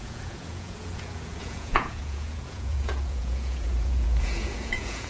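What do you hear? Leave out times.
Dishes and cutlery clinking at a dinner table: a few sharp clinks.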